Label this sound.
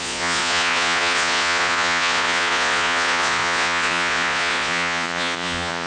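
applause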